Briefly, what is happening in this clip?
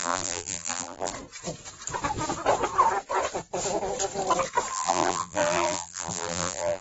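A flock of domestic hens clucking, many birds calling over one another with hardly a break.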